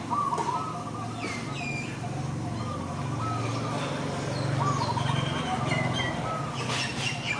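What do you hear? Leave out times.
Wild birds chirping and calling again and again, short trilled notes mixed with sharp downward-sweeping whistles, over a faint low hum.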